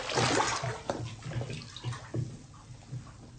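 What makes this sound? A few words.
bath water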